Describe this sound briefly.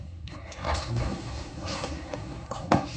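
Bottles and a cardboard box being handled on a wooden table, giving a few knocks and clicks.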